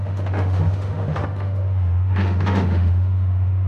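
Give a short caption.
Caterpillar tracked excavator's diesel engine running steadily, with bricks crashing and clattering as a brick wall is knocked down.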